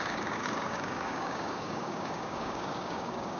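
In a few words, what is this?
vehicle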